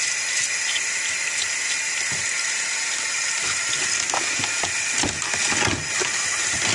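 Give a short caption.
Hose water running steadily onto a wet matrix rock in a plastic colander in a sink, with a toothbrush scrubbing the rock.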